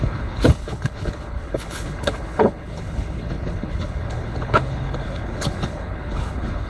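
Sharp wooden knocks of handling as a short apple log is set onto timber bunks and a chainsaw mill is laid on its guide board, the loudest knock about two and a half seconds in, over a low steady rumble.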